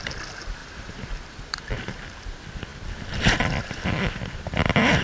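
Wind buffeting the microphone over the sound of water, with louder sloshing and splashing from about three seconds in as a hooked fish is fought in the shallows.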